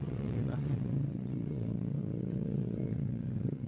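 A motor vehicle's engine running nearby: a steady low hum that eases off slightly near the end.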